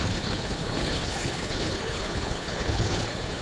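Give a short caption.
Steady road noise from riding along a city street: a vehicle engine running with the rush of tyres and passing traffic, unbroken and even throughout.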